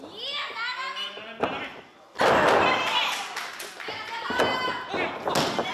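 Wrestlers' bodies hitting the ring canvas: one heavy thud about two and a half seconds in, with lighter knocks around it, between women's high-pitched shouts.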